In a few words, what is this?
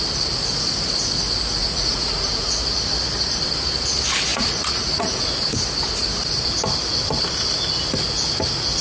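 insects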